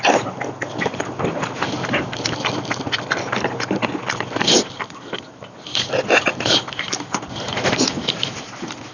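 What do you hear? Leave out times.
Eating sounds: chopsticks clicking and scraping against a ceramic clay pot and porcelain bowls, with chewing. Short sharp clicks come scattered throughout.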